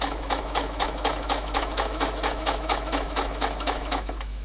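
Janome Memory Craft computerized sewing machine running a long straight stitch through patterned paper. The needle clicks evenly about five times a second over a steady motor hum, then stops near the end.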